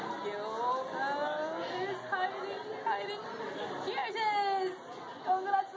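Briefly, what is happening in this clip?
Several people's voices talking over one another, unclear chatter that echoes in a busy indoor hall.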